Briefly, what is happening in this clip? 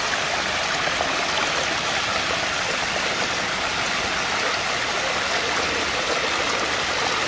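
Water swirling down a large whirlpool vortex: a steady rush of flowing water.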